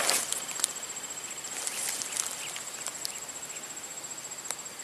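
Insects trilling steadily at a high pitch, with a few faint, sharp clicks scattered through.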